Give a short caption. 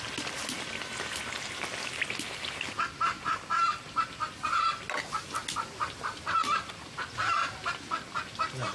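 Hot oil sizzling in a wok as a stuffed Mughlai paratha fries, with the metal spatula scraping and tapping.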